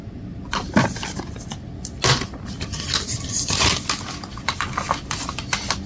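Plastic 4K Ultra HD disc case being opened and handled: a run of sharp clicks and snaps, the loudest about two seconds in, with lighter ticks after.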